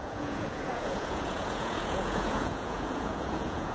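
Steady city street noise: a continuous rush of traffic with a low rumble of wind on the phone's microphone.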